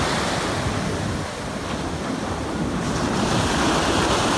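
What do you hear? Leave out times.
Sea waves breaking and washing up a sandy beach, with wind buffeting the microphone.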